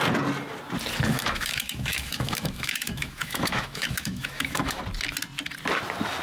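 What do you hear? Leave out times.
A wooden crate is knocked and scraped into a tractor's steel loader bucket.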